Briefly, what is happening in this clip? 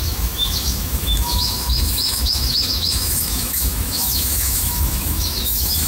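Outdoor garden ambience.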